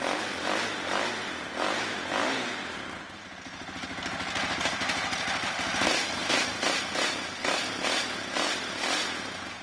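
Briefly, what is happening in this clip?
Dirt bike engine running with the rear wheel spinning on a stand.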